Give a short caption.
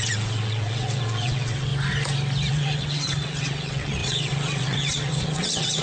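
Birds calling in many short chirps and clucks over a steady low hum.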